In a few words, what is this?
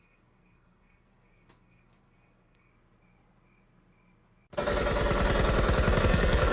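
cricket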